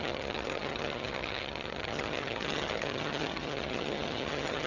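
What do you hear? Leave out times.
Mountain bike rolling fast down a dirt forest trail, heard through a helmet-mounted camera: steady rushing wind on the microphone and low tyre rumble, with many small clicks and knocks from the bike over the rough surface.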